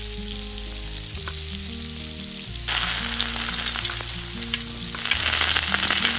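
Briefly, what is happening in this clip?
Food frying in ghee in a tiny clay pot and being stirred with a small spoon.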